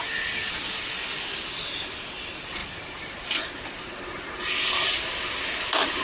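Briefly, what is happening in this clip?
Wet grated courgette being tipped and scraped out of a plastic food-processor bowl into a mixing bowl: a faint soft hiss of sliding pulp with a few light clicks.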